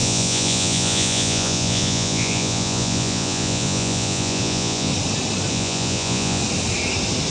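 Steady outdoor background noise under trees: an even, featureless hiss with no distinct events.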